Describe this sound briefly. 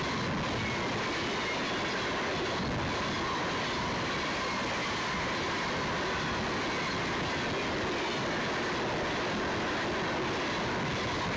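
Empty coal train's cars rolling past close by: a loud, steady clatter and rumble of steel wheels on the rails, with a thin steady tone running through it.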